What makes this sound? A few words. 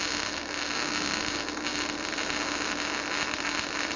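MIG welder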